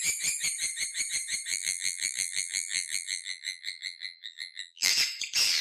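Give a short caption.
Swiftlet lure calls.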